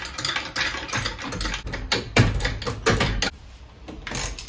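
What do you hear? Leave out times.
Hydraulic floor jack being pumped by its handle, a run of short metallic clicks and clanks with each stroke as the car is lifted.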